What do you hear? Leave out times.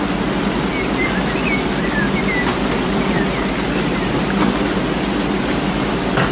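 Steady hiss with a low, even hum underneath, broken by a handful of short, sharp clicks.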